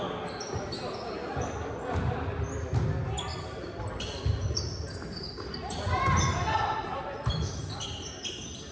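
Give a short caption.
Indoor volleyball game in an echoing gymnasium: repeated sharp smacks of the ball being hit and bouncing on the hardwood floor, with short high squeaks and players' indistinct shouts and chatter.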